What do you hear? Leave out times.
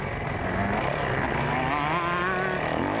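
A 2011 Yamaha YZ450F's single-cylinder four-stroke motocross engine heard from on board, revving up and falling back over and over as the rider accelerates, shifts and backs off.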